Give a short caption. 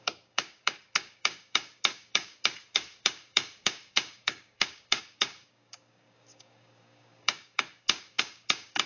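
Ball-peen hammer striking a brass hinge on the steel anvil of a bench vise.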